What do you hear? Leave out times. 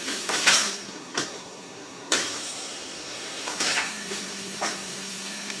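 Auto-loading CNC scoring machine for printed circuit boards running through its cycle.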